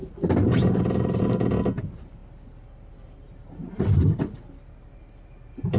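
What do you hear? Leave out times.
A car slipping off its jack: several bursts of creaking and groaning as it shifts.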